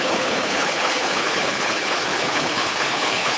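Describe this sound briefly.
A freight train rolling past on the adjacent track.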